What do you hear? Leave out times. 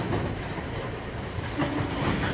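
Freight cars rolling past close by: steady wheel-on-rail rumble with clicks as the wheels cross rail joints, and a few brief metallic squeals.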